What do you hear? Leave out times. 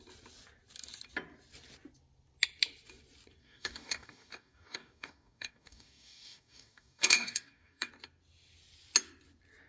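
Scattered sharp metallic clicks and clinks of a hand tool with a socket extension turning bolts into the V-belt pulley on a Cummins accessory drive.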